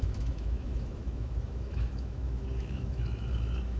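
Passenger train running along the track, heard from inside the car: a steady low rumble with a few sharp clicks and knocks from the wheels on the rails.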